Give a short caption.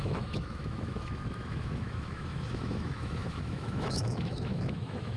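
Riding along a road: a vehicle running, with wind buffeting the microphone into a loud, steady low rumble and a few short knocks.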